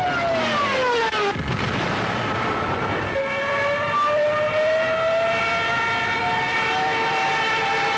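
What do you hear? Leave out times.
Junkers Ju 87 Stuka dive siren wailing over engine noise as the aircraft dives, its pitch sliding down several times and holding a long high tone in between.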